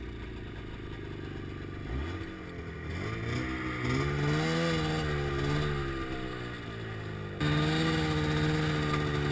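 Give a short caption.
Ski-Doo Mach 1's 583 Rotax two-stroke twin engine.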